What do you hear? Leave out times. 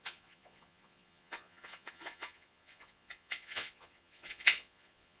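Small clicks and knocks of a flashlight and its mount being handled and fitted onto an air rifle's rail, coming in quick irregular clusters.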